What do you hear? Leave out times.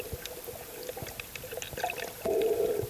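Muffled underwater sound picked up by a submerged camera: water moving and surging in irregular swells over a steady low hum.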